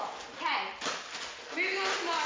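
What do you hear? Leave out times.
Children's voices talking and exclaiming, mixed with short noisy rips and rustles of wrapping paper being torn off a present.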